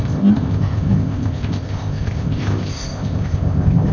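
A metal chain of office clinking as it is handled, with scattered light clicks and one brief bright metallic clink about three seconds in, over a low murmur in the hall.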